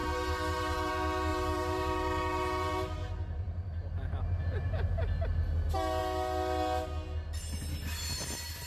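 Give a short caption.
Diesel locomotive air horn sounding four blasts in the grade-crossing pattern, long, long, short, long, over the steady rumble of the two EMD units' diesel engines. After the horn, the wheels squeal in thin high tones as the locomotives and the following cars roll past.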